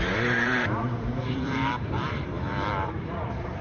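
Classic twin-shock motocross bike engines racing, the note rising as a rider accelerates out of the corner and then wavering as the throttle is worked.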